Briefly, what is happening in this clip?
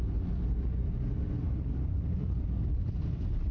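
A car driving along a road, heard from inside.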